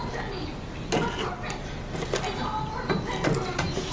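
Manual hand-cranked can opener being turned around the rim of a tin can, cutting the lid with a series of irregular clicks and crunches.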